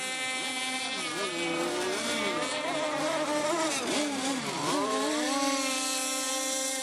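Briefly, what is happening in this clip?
RC speedboat engines running at high revs.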